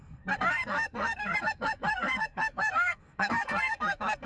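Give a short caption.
A large flock of snow geese calling overhead.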